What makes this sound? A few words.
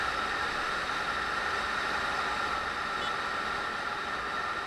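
motorcycle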